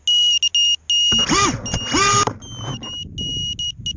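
Crashed FPV quadcopter in snow: its buzzer sounds a run of short, high-pitched beeps that stop and start. Two loud motor spin-ups rise and fall in pitch, flipping the quad off its face, followed by a low rumble under further beeps.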